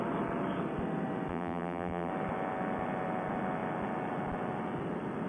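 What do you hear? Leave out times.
Fresh Breeze Monster paramotor engine and propeller running steadily at cruise power in flight, an even drone with no change in pitch or level.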